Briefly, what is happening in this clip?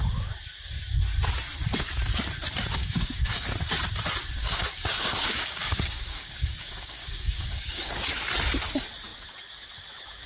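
Steady, high-pitched insect drone, typical of crickets or cicadas, with scattered scrapes and rustles of dry bamboo leaves as a machete digs at a bamboo clump's roots.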